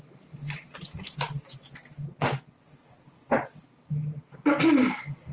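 Trading cards being handled: a scatter of light clicks and taps as cards are shuffled and set down, with a sharper tap about two and a half seconds in and another about a second later. A short breathy voice sound, like an exhaled sigh, comes about five seconds in.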